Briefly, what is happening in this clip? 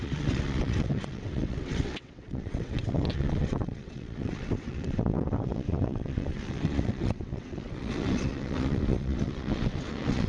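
A freight train hauled by an SNCF electric locomotive rolls across a railway bridge: the wagons make a steady, loud running noise as they pass, with wind buffeting the microphone.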